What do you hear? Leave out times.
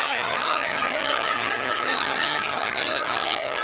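Many voices at once, a steady crowd babble with no single voice standing out.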